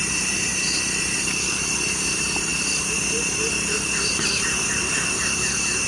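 Steady high-pitched drone of insects with no letup. About four seconds in, a short run of quick, faint chirps sounds over it.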